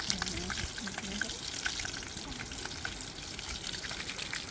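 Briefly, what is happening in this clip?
Pork joint deep-frying in hot oil in a metal wok, the oil bubbling and crackling steadily with many small pops.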